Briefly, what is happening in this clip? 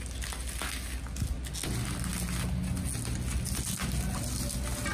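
Plastic bubble wrap crinkling and crackling in irregular quick bursts as it is handled and unwrapped from a spray can, over a low steady hum.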